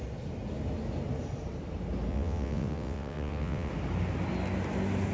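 Low rumble of a passing motor vehicle, swelling about one and a half seconds in and growing louder toward the end.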